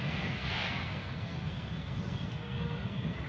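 Wind buffeting a phone microphone outdoors: a steady low rumble with a hiss over it, cutting in suddenly out of silence a moment after the start.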